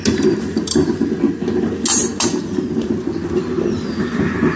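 Small metal clicks and clinks of a steel washer and nut being fitted by hand onto a bolt through a wheelbarrow's steel brackets, a few sharp ones with the loudest about two seconds in.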